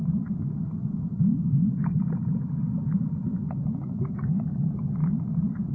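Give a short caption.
Underwater rumble and gurgle of scuba divers' exhaled bubbles, a dense low sound full of quick rising warbles with scattered faint clicks.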